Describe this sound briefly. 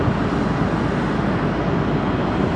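Boeing 777-300's twin Rolls-Royce Trent jet engines at idle thrust while taxiing, a steady whooshing hum.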